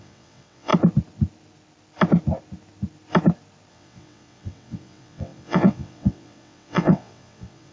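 Computer mouse buttons clicking, mostly in quick pairs like double-clicks, about five times, with a few fainter single clicks between.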